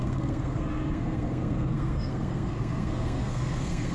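Steady low mechanical hum in the background, with several held low tones and no change in level.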